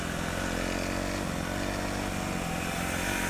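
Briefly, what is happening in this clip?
Dirt bike engine running at a steady cruising pace, its note dipping briefly a couple of times.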